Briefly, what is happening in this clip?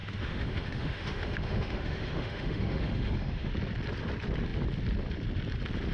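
Wind buffeting the camera microphone and tyres rumbling over a gravel track on a moving gravel bike.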